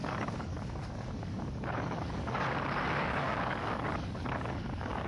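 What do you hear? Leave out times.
Wind buffeting the camera microphone during a snowboard descent.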